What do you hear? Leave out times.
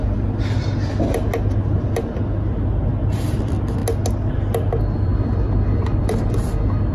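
Small tactile push buttons on a mini spider moving-head light's control panel clicking as they are pressed, about eight sharp clicks, several in quick pairs, over a steady low hum.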